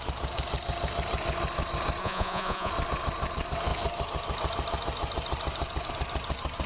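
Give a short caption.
Lister D single-cylinder stationary engine running steadily, its firing strokes a regular, even beat.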